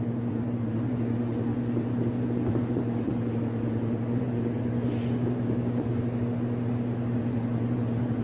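Steady low machine hum, with a few faint knocks in the first few seconds and a brief rustle about five seconds in.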